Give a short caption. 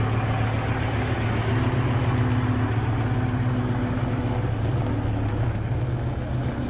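Vintage double-decker bus's diesel engine running with a steady low hum.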